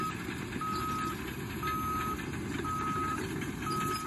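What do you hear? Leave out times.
Caterpillar crawler bulldozers' diesel engines and steel tracks running under load.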